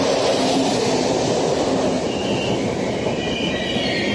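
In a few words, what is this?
passenger train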